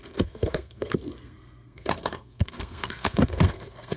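A cardboard shipping box being opened by hand: flaps and packing tape tearing and crackling, heard as a few sharp clicks early, then a dense run of crackles and rips in the second half.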